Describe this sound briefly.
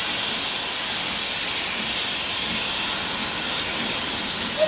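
Isle of Man Railway narrow-gauge steam locomotive letting off steam: a loud, steady hiss that starts suddenly.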